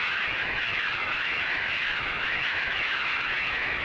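Steady, loud rush of high-pressure air blasting from a full-scale test segment of the Avrocar's peripheral jet nozzle, a hissing roar that wavers slightly.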